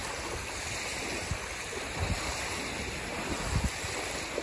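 Wind buffeting the microphone in gusts over the steady wash of small waves breaking on a pebbly river shore.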